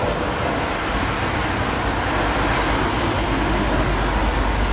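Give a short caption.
Steady city-street traffic, cars and trams passing on a busy road, with a deep rumble.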